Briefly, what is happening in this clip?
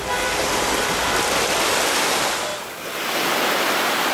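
Sea waves washing onto a beach in two swells with a brief lull between.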